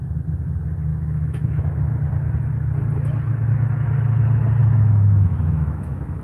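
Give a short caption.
A car passing on the road.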